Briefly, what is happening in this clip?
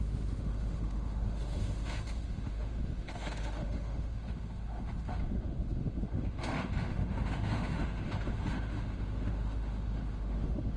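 JCB backhoe loader's diesel engine running steadily while its bucket digs into stony soil, with scraping and crunching of rock against the steel bucket at intervals.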